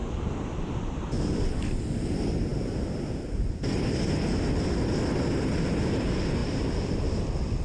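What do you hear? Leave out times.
Ocean surf breaking and washing up the beach, with wind buffeting the microphone; the rushing changes abruptly in strength a few times.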